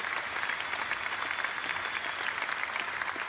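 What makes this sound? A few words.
audience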